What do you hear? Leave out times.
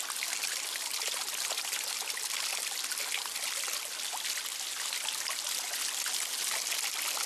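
Fountain water splashing and trickling steadily into its basin.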